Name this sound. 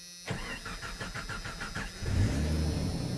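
car engine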